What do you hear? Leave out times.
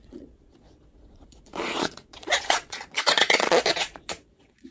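Tough outer bracts of a banana blossom being peeled and snapped off by hand.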